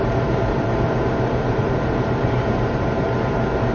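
Room tone: a low, steady hiss with a faint hum under it, with no distinct sound from the lash curling and mascara.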